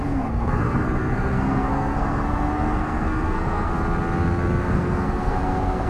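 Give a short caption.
Yamaha R15M's 155 cc single-cylinder engine pulling in gear under the rider.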